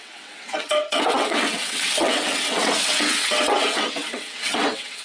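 Metal spoon stirring and scraping potato chunks frying in an aluminium pot, clinking against the pot's sides over a light sizzle of oil. The stirring starts about half a second in.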